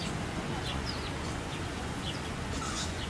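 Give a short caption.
Birds chirping, with many short high calls scattered throughout over a steady low background rumble.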